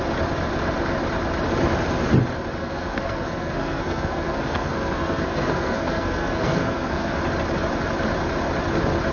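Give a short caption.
Heavy timber truck's diesel engine idling steadily, with a few ratchet clicks as a load-strap winch on the log bunks is tightened.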